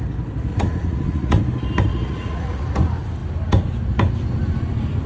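A large curved knife chopping through fish onto a wooden log block: about six sharp chops at uneven intervals over a low traffic rumble. Near the end a vehicle horn honks for about half a second.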